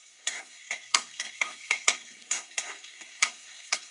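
Steel ladle stirring in a metal kadai, a rapid irregular run of clinks and scrapes against the pan, over a light sizzle of grated ginger, dried red chillies and mustard and cumin seeds frying in hot oil for a tempering.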